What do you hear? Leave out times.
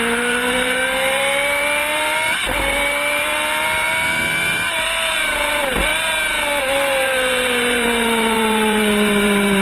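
Race motorcycle's engine heard from onboard at speed. Its pitch falls as the bike slows for corners and climbs again as it accelerates out, with about four brief breaks in the note at gear changes, over steady wind rush.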